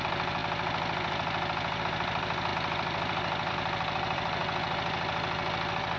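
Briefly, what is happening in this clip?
Generator set's engine running steadily at an even, fast beat, loud and unchanging, while the set puts out about 220 volts.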